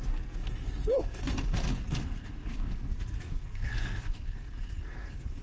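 Bicycle ride over a dirt forest trail: a steady low rumble of wind and tyres, with clicks and rattles as the bike goes over bumps and one brief squeak under a second in.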